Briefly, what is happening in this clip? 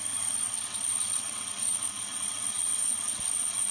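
Warco lathe running with a 21mm twist drill cutting steadily through a solid aluminium blank, shedding spiral swarf. The chatter of the drill's start has stopped and the drill is forcing its way through at an even, steady sound.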